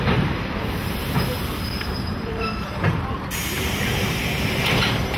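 Electric commuter train moving slowly along a station platform: a steady rumble of the cars, broken by a few sharp knocks from the running gear.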